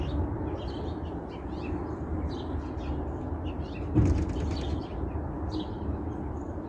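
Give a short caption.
Small songbirds chirping, many short high notes repeating throughout over a steady low background rumble.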